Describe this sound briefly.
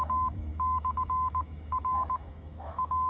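Morse code.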